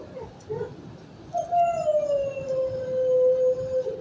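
A dog howling: after two brief whines near the start, one long howl begins about one and a half seconds in and slides slowly down in pitch for over two seconds.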